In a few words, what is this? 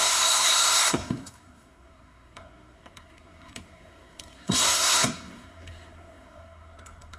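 cordless drill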